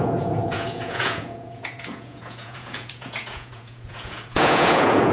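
A single AK-pattern rifle shot about four and a half seconds in, with a long echo trailing off across the range; the echo of an earlier shot is dying away at the start.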